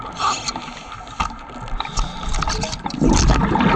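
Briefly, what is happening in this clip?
Scuba regulator underwater.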